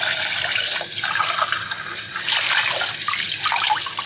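Water pouring and trickling, dropping away for about a second and a half, then running louder again.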